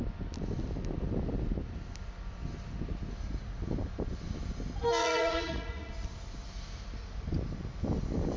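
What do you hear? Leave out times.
A Metro-North M8 electric multiple-unit train rolls in over switches, its wheels rumbling and clicking.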